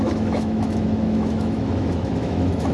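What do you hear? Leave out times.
Diesel locomotive heard from inside the cab, running steadily with a strong, constant hum.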